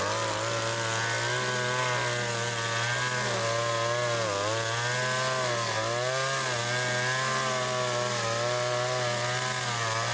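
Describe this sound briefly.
Fuxtec FX-PS152 two-stroke petrol chainsaw running and cutting wood, its engine pitch dipping under load and picking up again many times.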